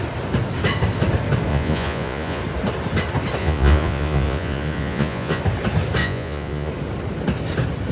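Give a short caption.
A passenger train running over the station's pointwork: a steady rumble of wheels on rails.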